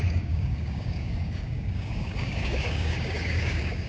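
Wind on the microphone with a steady low rumble, and small waves washing at the water's edge, their hiss swelling and fading slowly.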